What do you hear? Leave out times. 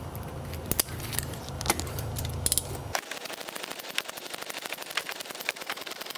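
Ratchet wrench clicking rapidly as a hose clamp on a diesel truck's intercooler pipe is tightened.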